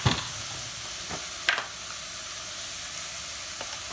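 Sweet potato leaves stir-frying with garlic in a large aluminium pot: a steady sizzle of hot oil, broken by a couple of sharp knocks about a quarter second in and again near the two-second mark.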